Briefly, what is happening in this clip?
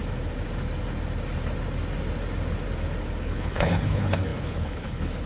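Jeep Wrangler LJ's 4.0-litre straight-six running at low speed as the Jeep crawls up a wet, rocky ledge.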